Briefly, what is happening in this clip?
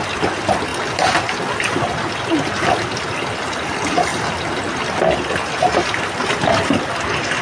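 Steady rushing of a stream under scattered knocks and steps through brush.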